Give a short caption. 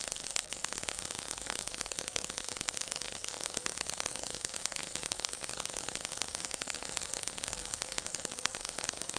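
Stock car's V8 engine held at steady full speed, heard inside the cabin through an overloaded in-car camera microphone as a harsh, hissy noise with one unchanging hum beneath it.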